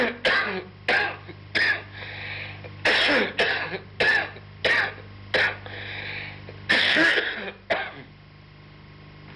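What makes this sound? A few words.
typewriter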